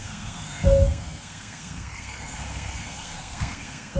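Small electric motors of Kyosho Mini-Z radio-control trucks whining as they race, rising and falling in pitch. Two short, loud bursts, each a deep thump with a steady mid-pitched tone, stand out about half a second in and near the end.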